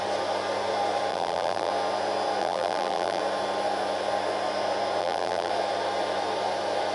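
Homemade arc welder built from microwave-oven transformers, switched on and idling with no load: a steady mains hum under an even airy hiss.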